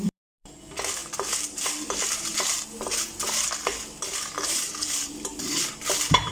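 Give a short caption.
Wooden spatula stirring dry red chillies around a steel pan as they dry-roast without oil.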